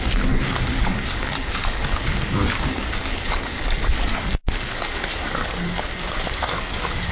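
Wild hogs feeding, heard through a security camera's microphone: a steady hiss with scattered faint clicks and a low grunt a few seconds in. The sound drops out for an instant just past halfway.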